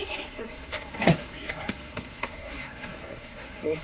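Clinks and knocks of serving spoons on steel food pots, the sharpest just over a second in, with a few lighter clicks after it. Voices chatter in the background over a steady low traffic hum.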